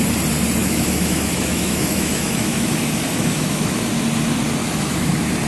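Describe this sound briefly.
Flood water gushing out of a pump's discharge pipe, a loud rushing spray over the steady hum of the pump running.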